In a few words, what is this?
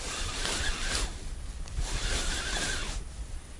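fishing reel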